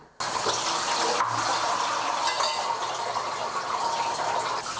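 Water pouring and splashing into a large stainless steel basin as wet grain is worked by hand through a wooden sieve. It starts about half a second in and runs steadily from there.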